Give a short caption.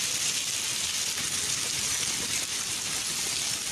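Rain and sleet falling steadily onto a concrete courtyard, a dense even hiss of countless small impacts.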